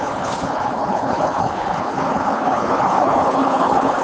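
Steady din of heavy diesel engines running, mixed with wind on the microphone, with a faint low hum that comes and goes and a short hiss about half a second in.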